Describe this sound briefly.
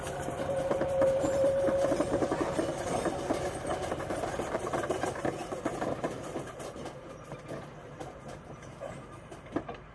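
A 1948 GE 25-ton diesel switcher running and moving along the track with a coupled steam locomotive.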